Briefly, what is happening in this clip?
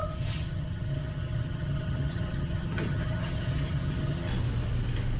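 Documentary film soundtrack.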